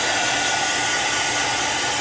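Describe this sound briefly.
Small handheld electric dryer blowing steadily, a constant whir and hiss whose tone shifts slightly as it is moved, drying wet chalk ink on a fabric banner.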